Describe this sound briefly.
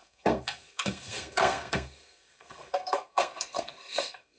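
Handling clatter of a new electric kettle's plastic power base and cord on the worktop.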